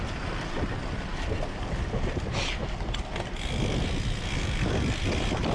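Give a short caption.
Wind buffeting the microphone over the rumble and rattle of a cyclocross bike rolling over rough dirt and leaf-covered grass, with many small knocks as it hits bumps.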